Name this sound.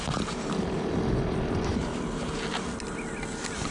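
trolling motor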